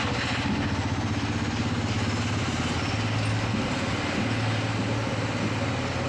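Royal Enfield Himalayan motorcycle's single-cylinder engine running steadily at low revs.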